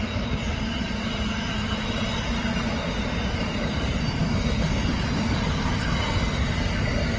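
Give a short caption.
Container wagons of a long intermodal freight train rolling past close by: a steady rumble and clatter of steel wheels on the rails, with a thin high squeal from the wheels.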